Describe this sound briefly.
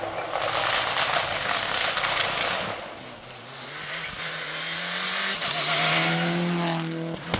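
Rally cars at full throttle on a tarmac special stage: an engine revving hard and falling back again and again through quick gear changes as the car brakes and accelerates past.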